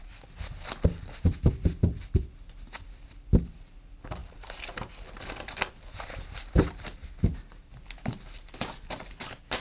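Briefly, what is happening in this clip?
Tarot cards being shuffled and handled by hand on a table: a run of irregular flicks and taps.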